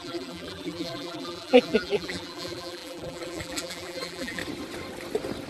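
Pool water sloshing and splashing around a small dog as it is lowered into the water and starts to paddle, over a steady rush of water. A brief voice fragment comes about one and a half seconds in.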